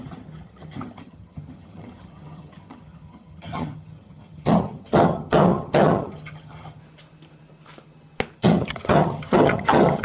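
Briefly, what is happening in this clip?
An irregular series of sharp knocks and bangs, some coming in quick clusters of two to four, over a faint steady low hum.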